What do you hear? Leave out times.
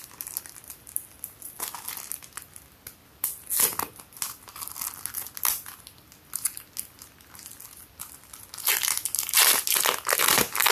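Thin plastic piping bag crinkling and tearing as soft clay is squeezed out of it by hand.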